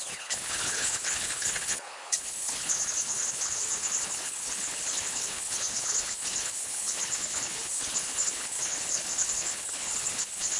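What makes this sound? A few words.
angle grinder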